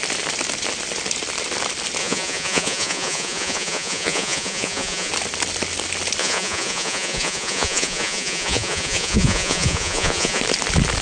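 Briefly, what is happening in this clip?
Steady rain falling on a surface.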